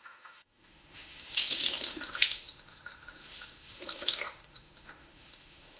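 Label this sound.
water tap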